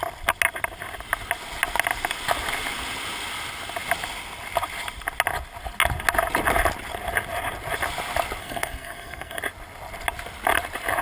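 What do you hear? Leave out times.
Plastic sit-on-top kayak being launched through small breaking waves.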